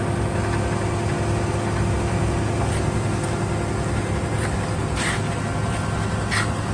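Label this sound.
asphalt paver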